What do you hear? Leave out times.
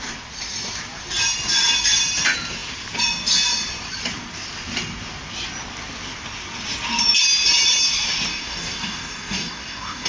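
Passenger train coaches of the 12304 Poorva Express rolling slowly along a curve through points, heard from aboard: a steady rumble of wheels on rail with clicks over joints, broken by several high wheel squeals.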